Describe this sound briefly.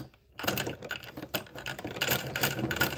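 Sewing machine running in a rapid, even clatter of stitches.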